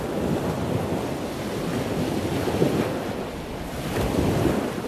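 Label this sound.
sea waves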